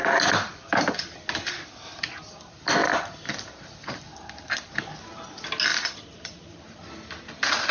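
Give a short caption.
Craft tools and cardboard being handled on a table: scattered clicks and knocks with short rustling scrapes at irregular times.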